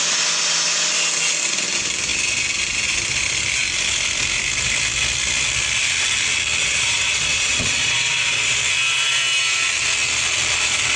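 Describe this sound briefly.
Electric angle grinder running steadily against a piece of aluminum held in a bench vise, grinding the metal to shape a bracket.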